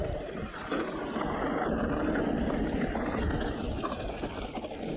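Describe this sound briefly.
Giant Reign E+ electric mountain bike riding along a dirt trail: tyres rolling over dirt and grass, with frequent knocks and rattles from the bike over bumps and a low rumble of wind noise.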